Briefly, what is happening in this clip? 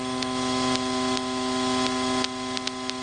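Steady, even hum of a taxiing Cessna 152's engine and propeller, with faint ticks, as heard through the cockpit headset intercom recording.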